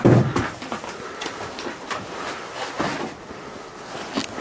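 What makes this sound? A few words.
cloth rustling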